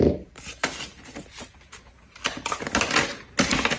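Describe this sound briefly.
Paper banknotes and a ring-bound cash-envelope binder being handled.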